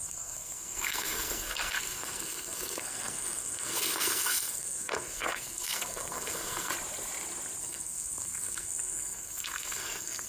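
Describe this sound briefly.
Shallow muddy paddy water splashing and sloshing in irregular bursts as a person wades and gropes through it by hand. Under it runs a steady high-pitched drone of insects.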